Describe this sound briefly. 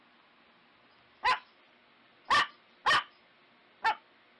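Dogs barking, three small dogs in turn. A small long-haired terrier gives two barks.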